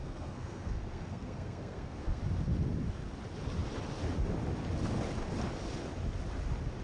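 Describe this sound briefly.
Ocean surf breaking and washing over jetty rocks, swelling and easing with each wave, with wind buffeting the microphone.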